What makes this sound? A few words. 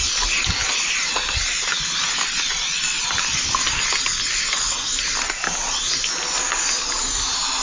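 spray can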